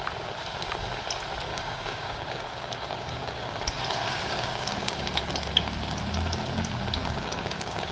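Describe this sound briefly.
Besan-coated potato slices deep-frying in hot oil: a steady sizzle dotted with crackling pops.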